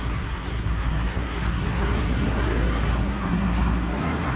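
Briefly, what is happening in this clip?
Steady road traffic on a busy high street.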